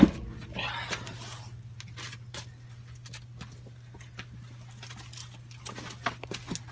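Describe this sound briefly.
Split firewood logs being loaded by hand into the firebox of a Woodmaster 4400 outdoor wood boiler: a handful of dull wooden knocks and thuds as logs land on the load.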